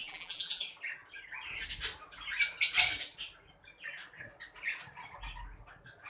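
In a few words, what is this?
lovebird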